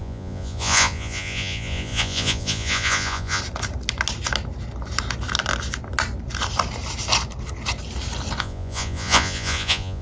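Folded origami paper rustling and crinkling as hands slide and press paper pieces together, with a few sharp taps and clicks among it.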